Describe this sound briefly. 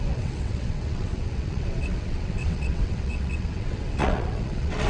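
Steady low rumble of engines on a ferry's car deck, heard from inside a car driving slowly toward the ramp.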